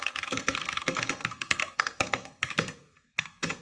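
Computer keyboard being typed on rapidly as code is entered: a fast run of keystrokes for about three seconds, then a few single key presses with short pauses near the end.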